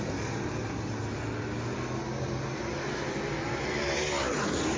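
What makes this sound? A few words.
race car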